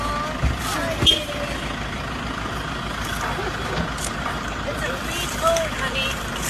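A vehicle engine idling with a steady low rumble, and a sharp knock just under a second in.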